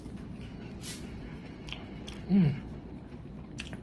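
Mouth sounds of eating a green-lipped mussel off the shell: faint wet smacks and chewing clicks. About two and a half seconds in comes a short hummed 'mm' that falls in pitch.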